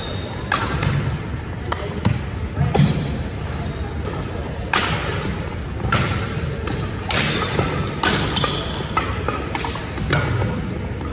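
Badminton doubles rally: rackets striking the shuttlecock about once a second, with sports shoes squeaking briefly on the wooden court floor between shots, all ringing in a large hall.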